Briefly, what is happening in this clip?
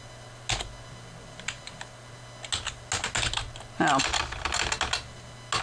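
Computer keyboard typing in short bursts of keystrokes with pauses between them.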